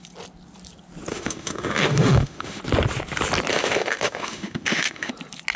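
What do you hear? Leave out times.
Close handling noise of a clear plastic lure box being handled and opened.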